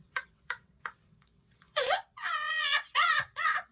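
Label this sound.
cackling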